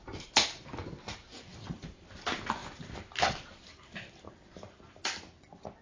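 Dogs chewing on hard chew treats: irregular crunches and clicks of teeth biting into the chews, a few louder bites among many small ones.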